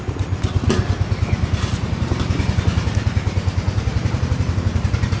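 A small engine running steadily with a fast, even putter, and a sharper knock about a second in.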